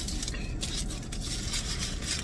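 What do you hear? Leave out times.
Steady low hum of a car cabin, with faint crinkling of a paper-and-foil sandwich wrapper being handled.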